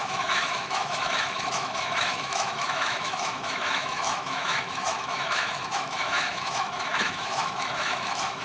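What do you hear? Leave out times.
Green coffee beans rattling and sliding inside a hand-held Iri-jouzu roaster, shaken back and forth over a gas flame in a steady rhythm. The beans are still roasting before first crack.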